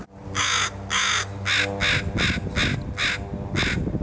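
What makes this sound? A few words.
crow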